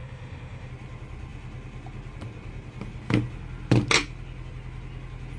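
Three short, sharp knocks in quick succession a little past the middle, from hands handling a phone and smartwatch on a wooden table, over a steady low hum.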